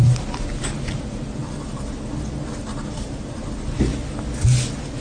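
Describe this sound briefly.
Pen writing on paper, with a few light knocks of the pen and hand against the paper and desk.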